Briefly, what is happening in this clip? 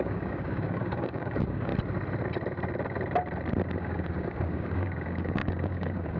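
The single-cylinder engine of a KTM 390 Adventure motorcycle running off-road. Its note swells and eases with the throttle, with frequent sharp knocks as the bike jolts over the rough track.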